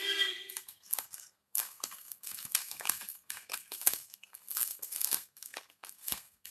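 A sealed food-delivery bag being peeled open by hand: irregular crinkling and rustling of the wrapper with sharp crackles. A short pitched tone lasts about a second near the start.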